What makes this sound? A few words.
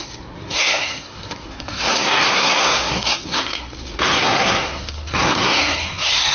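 plastic packaging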